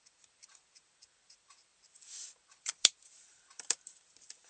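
Copic marker brush tip flicking quick short strokes on cardstock, a run of light ticks about three or four a second. Then a brief rustle and two sharp clicks about three seconds in, the loudest sounds, and a couple more clicks a moment later as the marker is put down.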